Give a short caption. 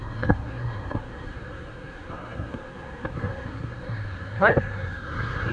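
Suzuki Bandit 650's carbureted inline-four running at low revs under a gentle ride, a steady low hum with wind rushing past the microphone.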